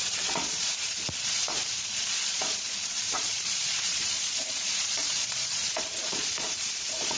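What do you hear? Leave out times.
Sliced onions, green chillies and garlic sizzling in oil in a nonstick pan while being sautéed, with a spatula scraping and tapping against the pan again and again as they are stirred.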